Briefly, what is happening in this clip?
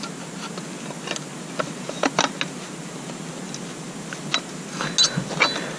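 Airsoft Sten gun's stock being fitted back onto the receiver by hand: scattered sharp clicks and knocks of the parts.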